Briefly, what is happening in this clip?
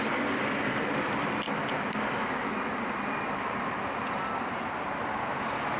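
Steady outdoor background noise of distant traffic.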